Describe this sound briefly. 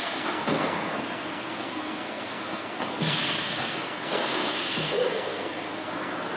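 Haas VF-4SS CNC vertical mill running its programmed pocket-milling cycle: a steady machine hum broken by three bursts of loud hissing inside the enclosure.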